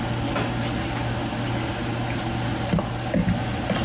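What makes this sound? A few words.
mechanical hum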